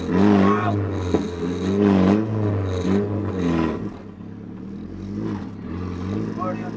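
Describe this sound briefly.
Nissan Silvia S14's SR20 four-cylinder engine heard from inside the cabin, revving up and down hard as the car is driven.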